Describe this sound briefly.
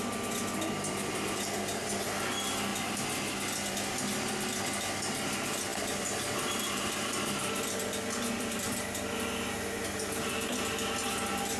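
Steady electrical hum and noise from mains-powered bench test equipment that is switched on and running.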